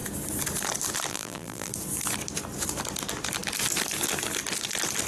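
Thin clear plastic bag crinkling as hands peel it back and slide a power bank out of it: a dense, irregular run of small crackles.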